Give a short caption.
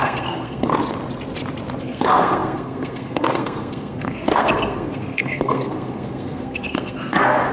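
Tennis rally on a hard court.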